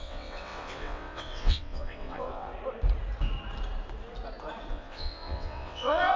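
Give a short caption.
Table tennis rally: the ball clicking quickly back and forth off the bats and table, with players' feet thumping and squeaking on the hall floor.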